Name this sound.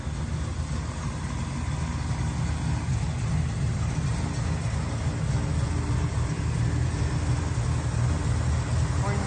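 car engine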